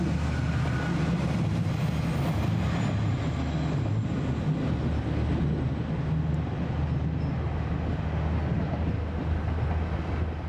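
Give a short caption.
Electric trains moving on the rails close by: wheels clacking over rail joints.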